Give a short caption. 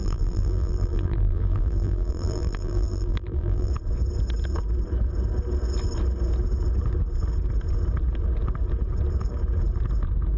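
Steady low rumble of wind buffeting the camera's microphone and a 29er mountain bike's tyres rolling over a dirt trail, with scattered knocks and rattles from bumps.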